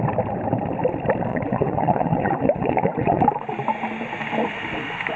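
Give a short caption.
Scuba diver breathing through a regulator underwater.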